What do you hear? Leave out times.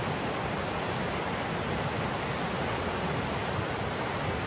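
Fast river water rushing over rocks through rapids: a steady, unbroken wash of white water.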